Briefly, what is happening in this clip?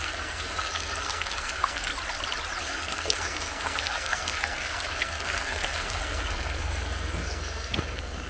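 Shallow spring meltwater stream trickling and gurgling over stones and gravel in a steady, even rush.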